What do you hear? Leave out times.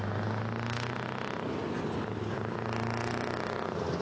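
Heavy trucks' diesel engines running loud as they drive past one after another, their pitch rising and falling with throttle and gear changes.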